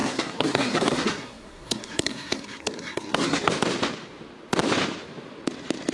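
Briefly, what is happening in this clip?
Riakeo Peking Opera 3 X firework compound cake (241 shots, 20 to 30 mm tubes) firing.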